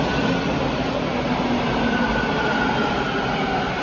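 TTC T1 subway train pulling into the platform and slowing to a stop: a steady rumble of steel wheels on the rails with a faint high motor whine over it.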